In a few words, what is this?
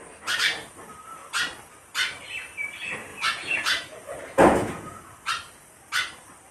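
sparrow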